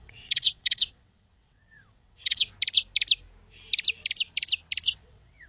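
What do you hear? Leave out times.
Bar-winged prinia (ciblek) calling vigorously.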